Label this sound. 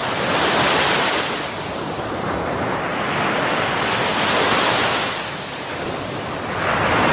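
surf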